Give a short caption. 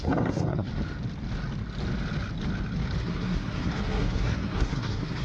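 Car driving along a rough dirt road, heard from inside the cabin: a steady rumble of engine and tyres on the dirt.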